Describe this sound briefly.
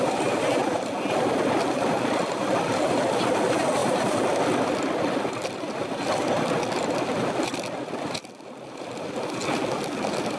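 Steady rush of wind buffeting the microphone as a road bike rides at speed, mixed with tyre noise on asphalt.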